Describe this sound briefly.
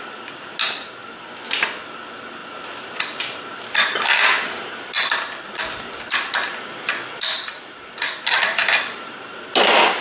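Small steel parts of a Shimano coaster-brake rear hub clinking against each other and the axle as they are unscrewed and handled during disassembly: irregular clusters of short metallic clinks.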